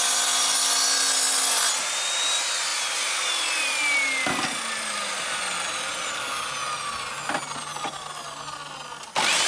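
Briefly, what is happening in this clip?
Evolution mitre saw cutting roofing tiles.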